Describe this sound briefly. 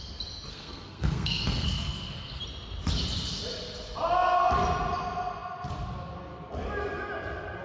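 Basketball bouncing and thudding on a hardwood gym floor during a game, with repeated sharp impacts, amid players' voices and the echo of a large sports hall.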